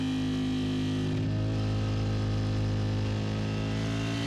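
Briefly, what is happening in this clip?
Aprilia sportbike engine at speed, heard from onboard.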